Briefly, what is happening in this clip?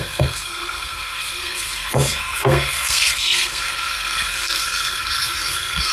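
Cleaning at a bathroom sink.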